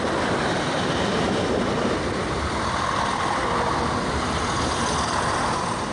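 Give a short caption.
A passenger train passes.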